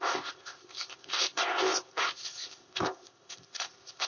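A deck of oracle cards being gathered and handled on a cloth: irregular rustling and sliding of card stock, then a single sharp tap about three seconds in.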